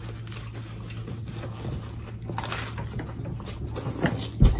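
A person biting into and chewing a taco, with a run of crisp crackles and clicks in the second half.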